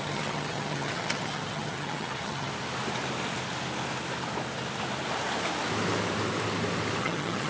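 Sea surf washing steadily on the shore, with a couple of faint crackles from a wood fire.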